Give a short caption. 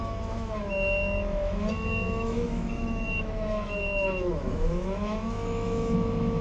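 Merlo 42.7 Turbo Farmer telehandler's diesel engine heard from inside the cab, its revs rising and falling again and again as the machine is driven and manoeuvred.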